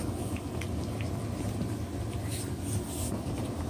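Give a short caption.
Six-week-old toy poodle puppies whimpering and yipping.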